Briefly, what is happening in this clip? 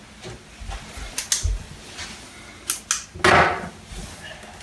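Scattered clicks and knocks of small plastic items, a repair-kit mixing cup and a flashlight, being handled and set down on an acrylic bathtub.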